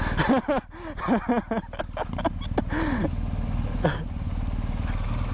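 BMW GS Adventure motorcycle engine idling steadily, its note getting fuller about two seconds in while another motorcycle climbs a rock slab ahead. Short voice sounds come over it in the first two seconds and again briefly near the middle.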